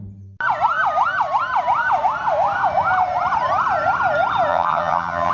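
Fire engine sirens: a fast yelp sweeping up and down about three times a second, overlaid by a slower wail that rises and falls. They start suddenly just under a second in, after a brief lull.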